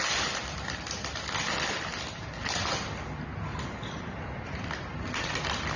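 Foil potato-chip bag crinkling as it is handled and pulled open, loudest in the first half-second, with further bursts about two and a half seconds in and near the end.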